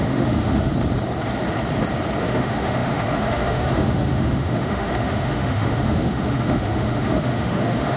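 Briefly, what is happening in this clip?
Helicopter in flight, heard from inside the cabin: a loud, steady rotor and engine drone that does not change.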